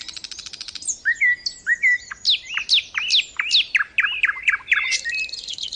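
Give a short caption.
Songbirds singing: a busy mix of high chirps, fast trills and whistled notes.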